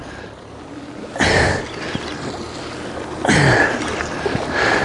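Sea water splashing against the boat's hull in two loud washes, about one and a half seconds in and again about three and a half seconds in, with a smaller one near the end, over a low steady background.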